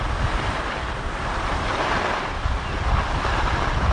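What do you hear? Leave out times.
Wind buffeting the microphone while skiing downhill.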